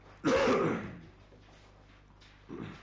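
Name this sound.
sneeze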